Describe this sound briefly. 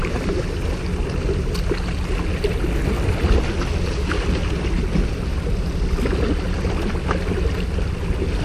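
Steady low rumbling noise of wind and small waves washing against shoreline rocks.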